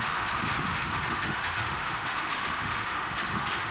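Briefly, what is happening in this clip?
Kubota M6040SU tractor's four-cylinder diesel engine running steadily under load, pulling a rotary tiller through dry, sandy ground, with irregular clattering and knocks from the implement.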